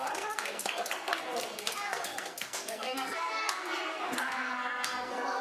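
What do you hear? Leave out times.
A group of children and a woman clapping their hands, many quick claps in loose rhythm, over a woman's and children's voices singing and talking.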